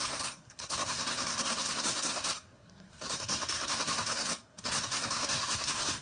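A carrot being grated on a stainless-steel box grater: quick rasping strokes, about five a second, in runs broken by three short pauses.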